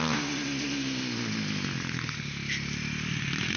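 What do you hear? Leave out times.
Four-stroke single-cylinder sport quad engines revving hard through the gears as they pass, the pitch climbing and dropping back with each shift.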